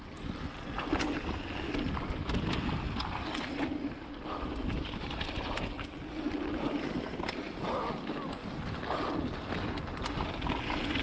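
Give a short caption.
Mountain bike ridden over a rough, wet race trail: steady tyre and riding noise with frequent clattering knocks and rattles from the bike over the ground.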